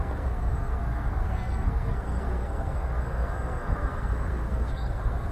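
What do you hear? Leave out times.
Wind rumbling on the microphone, over a faint steady drone from the model flying boat's motors as it taxis on the water.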